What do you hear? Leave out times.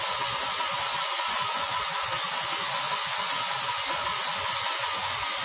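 Airless paint spray gun with a Wagner/Titan 517 HEA tip spraying paint.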